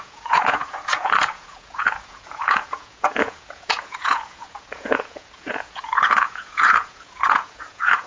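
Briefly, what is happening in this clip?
Hard ice cubes made of tap water being bitten and chewed.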